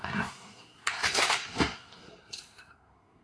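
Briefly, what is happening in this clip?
Art supplies being handled on a desk, knocking and clattering together.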